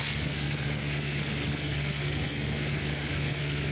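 Piper Warrior's four-cylinder engine and propeller droning steadily in cruise, heard inside the cabin as a constant low hum with rushing air noise.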